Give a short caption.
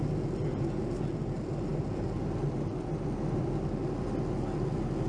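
Steady cabin noise inside a Boeing 787-9 Dreamliner airliner in flight: an even, unbroken drone of engines and rushing air, low and full.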